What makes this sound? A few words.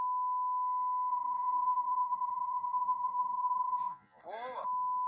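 censor bleep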